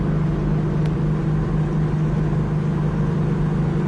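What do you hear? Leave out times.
Classic Mopar E-body muscle car cruising at steady freeway speed, heard from inside the cabin: a steady low engine drone over tyre and wind noise.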